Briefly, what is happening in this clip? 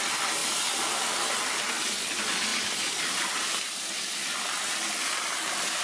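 A strong jet of water from a garden hose beating on wet soil and pooled water: a steady hissing spray, hard enough to make the water froth.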